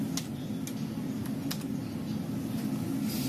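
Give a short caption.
Steady low machine hum, with a few scattered sharp clicks from computer keys and a mouse as a command is typed into the PC.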